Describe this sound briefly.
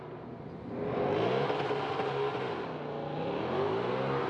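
Car engine revving hard in two runs.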